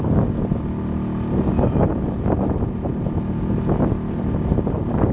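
Steady hum of a boat's motor running under way, with wind buffeting the microphone.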